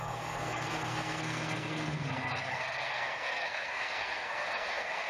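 Locomotive-hauled passenger train passing at speed close by. A low engine drone drops in pitch as the locomotive goes by, about two and a half seconds in, and then the coaches' wheels rush along the rails with a steady loud noise.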